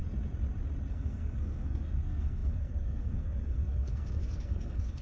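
Steady low rumble of a car driving, with engine and road noise heard from inside the cabin.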